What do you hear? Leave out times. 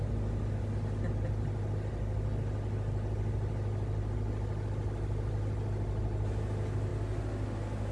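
A motor boat's engine running steadily underway, a constant low drone with a strong deep hum.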